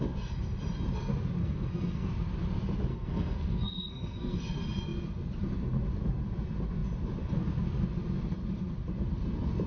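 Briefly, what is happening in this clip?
Loaded coke hopper cars rolling past in a steady heavy rumble of steel wheels on rail.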